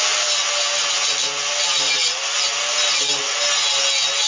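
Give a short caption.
Electric angle grinder running with its disc against steel plate: a steady motor whine over a harsh grinding hiss, the pitch wavering slightly as the disc bites.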